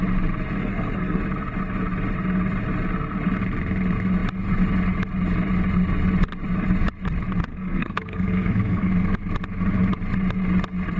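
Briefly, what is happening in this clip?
KTM dirt bike's engine running steadily under way on a rough dirt track, heard close up from the rider's camera. The pitch holds fairly even, with occasional knocks and a few brief dips in the engine note.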